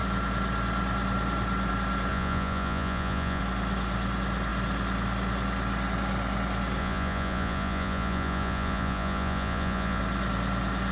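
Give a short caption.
The Caterpillar diesel of a 2005 Ford F750 bucket truck running steadily, driving the hydraulics as the Altec TA40 boom is moved. A steady high tone sits over the engine note.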